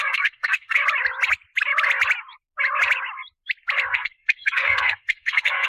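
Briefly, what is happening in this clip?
Quail calling in a series of about seven short bursts, each a rapid run of pulsed notes, with brief gaps between them. It is a recorded quail call of the kind played to lure quail for hunting.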